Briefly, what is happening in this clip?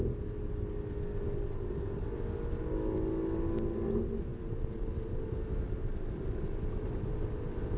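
Porsche Cayman GT4's flat-six engine at racing speed.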